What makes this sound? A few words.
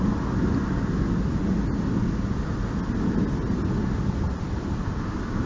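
ambient noise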